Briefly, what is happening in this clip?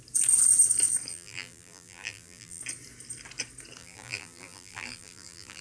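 Close-miked chewing of a Filet-O-Fish sandwich.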